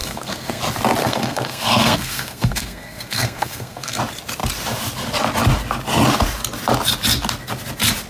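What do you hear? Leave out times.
Metal peeler shaving a dried cake of cleaning paste: repeated, irregular dry scraping strokes as chalky flakes crumble off the block.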